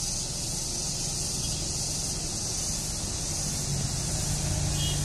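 Motorcycle engines on the road beside the track, their low hum coming up from about three and a half seconds in as they approach, over a steady high background hiss.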